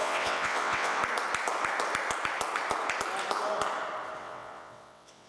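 Spectators clapping, with voices mixed in, dying away about three and a half seconds in.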